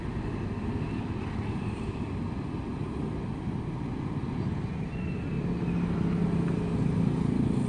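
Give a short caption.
Steady engine noise from road works and traffic: a Komatsu tracked excavator's diesel engine running.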